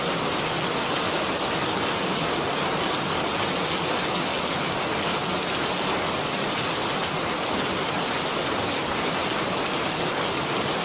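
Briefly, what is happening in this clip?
Steady recorded rain, an even unbroken hiss with no distinct drops or thunder, used as the masking layer of a subliminal affirmation track.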